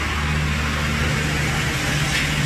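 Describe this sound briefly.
Sightseeing road train (a tractor unit pulling open passenger carriages) driving past at close range, its motor giving a steady hum that grows a little louder as it draws alongside.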